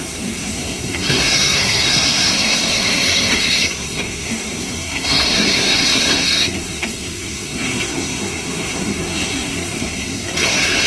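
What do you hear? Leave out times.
Richpeace CNC multi-layer cutter working its cutting head through stacked PE bulletproof fabric: a steady machine hum.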